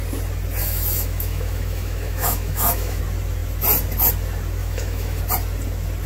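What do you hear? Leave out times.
Graphite pencil scratching across sketchbook paper in short, irregular strokes.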